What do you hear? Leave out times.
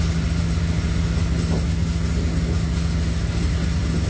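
A high-speed passenger ferry's engines running steadily under way: a loud, constant low drone with a strong steady hum.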